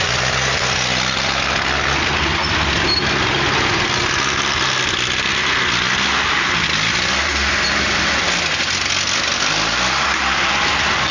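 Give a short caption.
Massey Ferguson 35 tractor engine running and being revved as the tractor is driven about close by, its pitch rising and falling again and again.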